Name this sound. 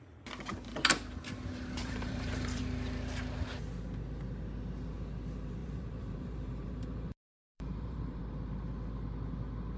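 car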